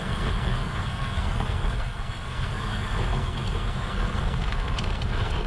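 Road bike tyres rolling over loose gravel chippings on a patched road, with wind on a handlebar-mounted camera's microphone: a steady, loud rumble with a few faint ticks near the end.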